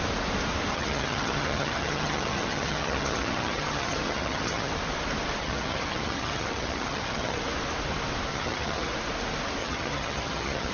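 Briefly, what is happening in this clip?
Steady rainfall.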